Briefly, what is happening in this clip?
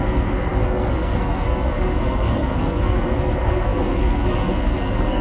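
Corsica Ferries passenger ferry's engines heard across the harbour water: a steady low rumble with a constant hum.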